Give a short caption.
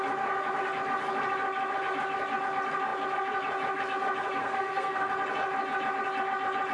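12-volt electric oil-change pump running with a steady whine as it sucks warm oil out of a Volvo Penta D2-40 marine diesel through a hose.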